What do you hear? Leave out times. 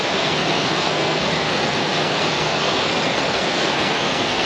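Dark SHEITAN liquid-methane rocket engine firing on a test stand: the loud, steady rush of its exhaust plume, holding level throughout with no change in pitch.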